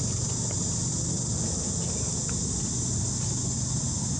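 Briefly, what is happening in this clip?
Steady, high-pitched drone of a chorus of insects, unbroken throughout, over a faint low rumble.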